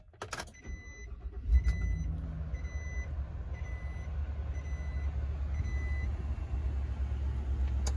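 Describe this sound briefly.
Ignition key clicking in the switch.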